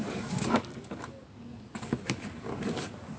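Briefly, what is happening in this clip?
Cardboard product box and its plastic window packaging being handled and turned over.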